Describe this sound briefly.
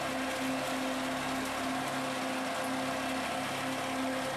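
A fishing boat's engine and deck machinery running steadily.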